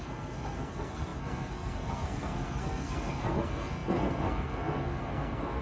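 Running noise inside a Yokohama Municipal Subway 3000S-series train car: a steady rumble of wheels on rail. A few knocks come through it, the loudest about four seconds in.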